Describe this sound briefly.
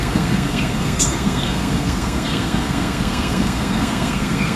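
Birds chirping in short, repeated, downward-slurred notes over a steady low outdoor rumble.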